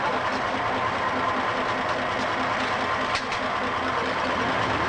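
A bus engine idling, a steady running noise with a low, evenly pulsing note. A short sharp click sounds a little over three seconds in.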